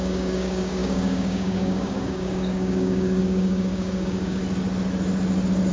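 Factory machinery running steadily: an even, constant-pitched mechanical hum over a low rumble.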